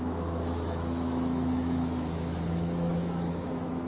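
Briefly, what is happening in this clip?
Steady low rumble of a motor vehicle's engine, with humming tones that come and go.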